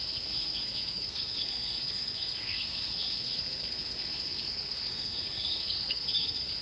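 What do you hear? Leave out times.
A steady, high-pitched insect drone with many short bird chirps and calls scattered over it, and a few brief louder calls.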